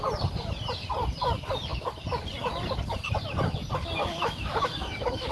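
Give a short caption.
A flock of chickens clucking continuously, many short overlapping calls.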